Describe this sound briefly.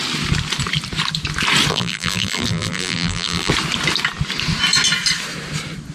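Metal ladle and spoons clinking and scraping against a cast iron stew pot, a run of irregular clicks and scrapes.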